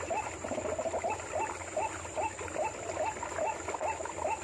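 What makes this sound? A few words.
waterhen call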